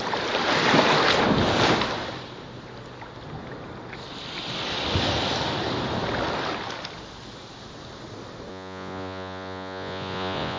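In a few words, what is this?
ocean waves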